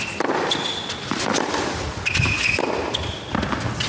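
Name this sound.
tennis ball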